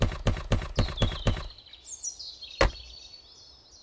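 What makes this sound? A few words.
trowel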